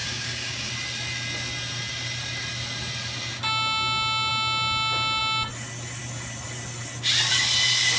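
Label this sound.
robot motor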